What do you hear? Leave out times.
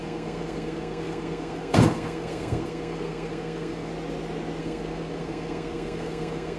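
Steady hum of a large air scrubber running in the next room, with five or so sharp cracks and knocks as wood strapping is pried up from the base of a cinderblock wall.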